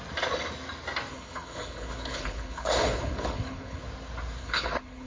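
Demolition work: scattered knocks and crunches of breaking debris, the loudest about three seconds in, over a steady low engine rumble from the demolition machinery.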